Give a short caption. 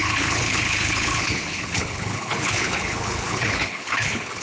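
Swaraj 744 tractor's diesel engine running under load as the loaded tipping trolley is tipped and the tractor is jerked to shake the load out.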